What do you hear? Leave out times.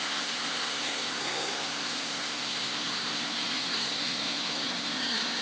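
N scale model train running around the layout track: a steady whir and rattle of the small locomotive motors and many cars' wheels, with a steady low hum underneath.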